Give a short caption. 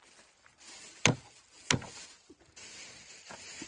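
Three sharp chopping blows, spaced unevenly.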